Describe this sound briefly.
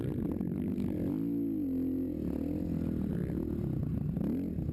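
Dirt bike engine heard close from the rider's helmet camera, revving up and down continually as the throttle is worked.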